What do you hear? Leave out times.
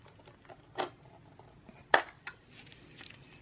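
Hand work on an opened Mac mini with a precision screwdriver: irregular light clicks and taps of small metal tools and parts.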